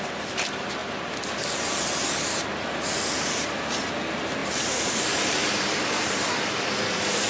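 Aerosol spray-paint can spraying in bursts, the hiss stopping and starting several times, beginning about one and a half seconds in.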